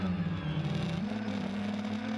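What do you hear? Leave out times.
DJI Phantom 2 quadcopter's electric motors and propellers spooling up for take-off, heard from the GoPro mounted on the craft.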